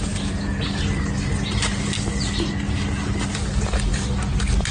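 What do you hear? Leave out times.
Hands kneading crumbled chhena (fresh curd cheese) with spices on a steel plate: soft pressing and rubbing.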